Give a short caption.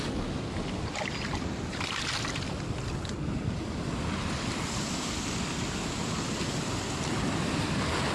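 Ocean surf washing on the shore with wind buffeting the microphone, a steady rushing noise.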